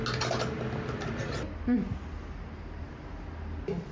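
Stainless steel funnel and glass jar clinking and scraping several times in quick succession as the funnel is lifted off a jar filled with tomato pulp and set down, over a steady low hum.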